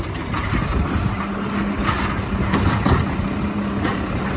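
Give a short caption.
Mack automated side-loader garbage truck's diesel engine running and revving, its pitch rising and falling as the hydraulic arm works.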